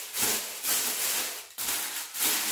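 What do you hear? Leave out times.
Tissue paper rustling and crinkling in irregular bursts as it is unfolded and pulled from a cardboard shoe box, with occasional soft knocks of the box being handled.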